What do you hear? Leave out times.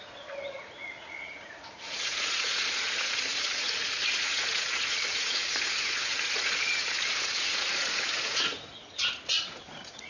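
Food frying on a hot saj griddle.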